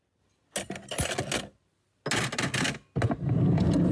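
Metal kitchen utensils clattering in a drawer being rummaged through. Two short rattles come about a second apart, then a longer, heavier clatter begins near the end.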